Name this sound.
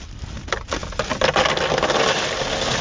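honking calls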